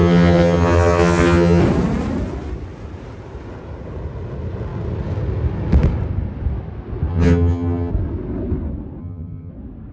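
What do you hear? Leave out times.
Formation of military jets passing overhead.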